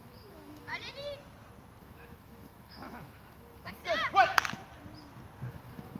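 Children's high-pitched shouts during a football drill: a short cry about a second in, then a louder burst of yelling around four seconds in, ending with a sharp knock.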